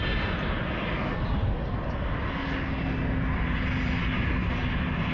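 Airplane engine noise at an airport: a steady, noisy engine sound with a low rumble, and a faint steady hum joining about halfway through.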